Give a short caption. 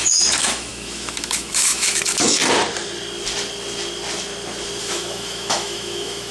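Handling noise from a handheld camera.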